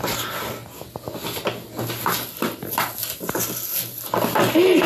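Cardboard and plastic toy packaging being pulled and torn open by hand, with scattered crinkles and sharp clicks. A short rising-and-falling voice sound comes near the end.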